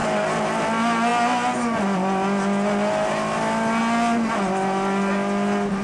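Rally car engine heard from inside the cockpit, pulling hard under acceleration. The pitch climbs slowly and drops sharply twice, about one and a half and four seconds in, as the driver shifts up a gear.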